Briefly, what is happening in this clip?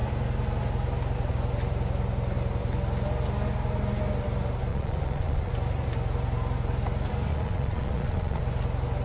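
Outdoor street sound with a steady low rumble and some voices.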